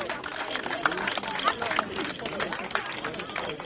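A small crowd clapping in an irregular patter, with voices talking over it.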